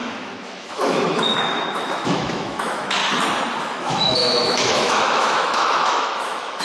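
Table tennis balls clicking off bats and tables during play, echoing in a large sports hall, with a few short high squeaks.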